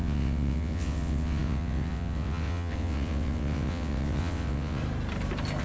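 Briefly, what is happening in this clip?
Can-Am Maverick Sport's 100 hp Rotax V-twin engine running steadily at a slow trail pace, heard from the driver's seat.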